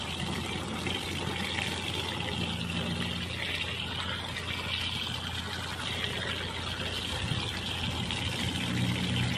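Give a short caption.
Water running from a hose into a plastic knapsack sprayer tank, filling it; the splashing grows steadily louder.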